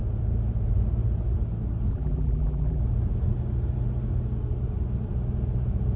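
Steady low road rumble inside a moving car's cabin: tyre and engine noise while driving on a motorway, with a constant low hum underneath.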